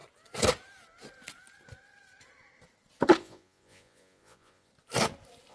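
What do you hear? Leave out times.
Long-handled shovel driven into stony, dry soil.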